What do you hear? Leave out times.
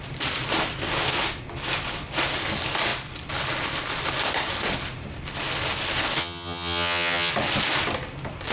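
Clear plastic packaging bag crinkling and rustling as clothing is pulled out of it and unfolded, with a few sharp crackles.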